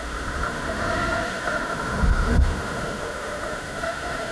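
Yamaha Serow 250's air-cooled single-cylinder engine running steadily at low speed as the bike rides along a paved road. A brief low thump about halfway through.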